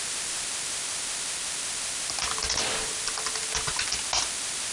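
Keystrokes on a computer keyboard: quiet for about two seconds, then a short run of typing with one harder key press near the end.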